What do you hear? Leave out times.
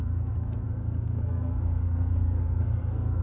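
A steady low hum, with a few faint clicks as small plastic wiring-harness connectors are handled and pushed together.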